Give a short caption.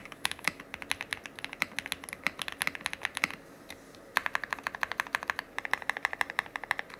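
Typing on a KBDfans Tiger80 Lite mechanical keyboard fitted with lubed KTT Chalk linear switches: a dense, continuous run of keystrokes, broken by a few short pauses.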